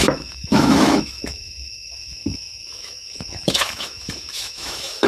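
Terracotta clay pots being handled on a table: a scrape about a second in, then a few sharp knocks, over a faint steady high-pitched whine.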